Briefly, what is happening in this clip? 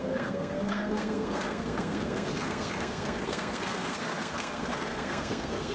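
Tram heard from inside as it gathers speed.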